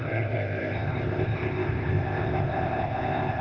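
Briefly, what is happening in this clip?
BMW E36 325's M50 straight-six race engine, heard from inside the stripped cabin over a steady low drone.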